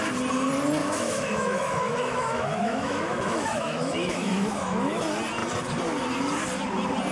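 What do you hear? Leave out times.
Drift car engine revving hard, its pitch rising and falling again and again as the throttle is worked through the slide. Rear tyres screech as they spin in the smoke.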